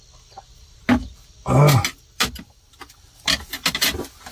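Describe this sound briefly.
A person eating and drinking: sharp clicks and crunches of cup, chopsticks and chewing fresh greens.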